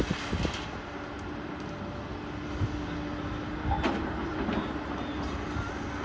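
Komatsu hydraulic excavator's diesel engine running steadily under working load with a constant hum, with a few knocks and scrapes from the bucket and rock, around half a second in and again midway.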